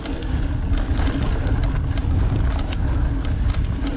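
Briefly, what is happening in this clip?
Mountain bike ridden over a dirt forest trail: a steady rumble of tyres on the ground with many small clicks and knocks as the bike rattles over bumps.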